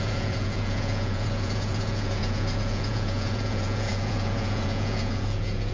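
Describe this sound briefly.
John Deere 4255 tractor's six-cylinder diesel running steadily with the round baler hooked up, heard from inside the cab as a loud low hum.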